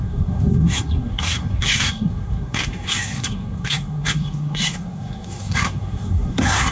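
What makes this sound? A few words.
trowel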